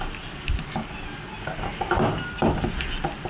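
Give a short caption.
A hand pressing and kneading soft dough in an enamel bowl: faint squishes and scattered light taps.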